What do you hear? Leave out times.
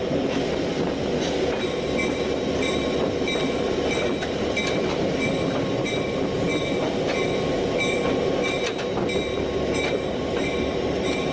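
EMD SW9 switcher locomotive rolling along the track, heard close to its wheels and truck: a steady loud rumble of steel wheels on rail and running gear.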